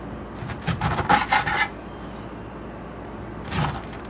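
Large kitchen knife cutting down through a pineapple's tough, rough rind: a quick run of rasping strokes about a second in, and another short one near the end.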